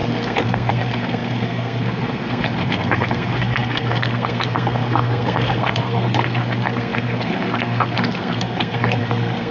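A stainless steel pot of pork and vegetable broth boiling, with many small irregular pops of bursting bubbles over a steady low hum.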